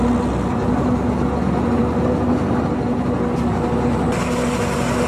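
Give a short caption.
John Deere 7500 self-propelled forage harvester chopping standing corn for silage, its engine and cutterhead running steadily under load, with a tractor running alongside.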